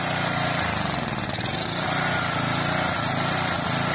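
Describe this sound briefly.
Pressure washer's small gas engine running steadily at speed.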